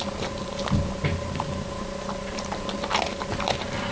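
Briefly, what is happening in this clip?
Rough collie crunching and chewing a dog biscuit and picking the crumbs off a carpet: irregular crunches and clicks, a few sharper than the rest.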